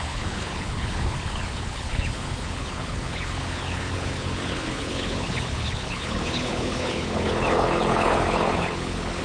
Birds singing, Wind, In the Square
Zoom H2n MS+XY
3 November 2014, 08:45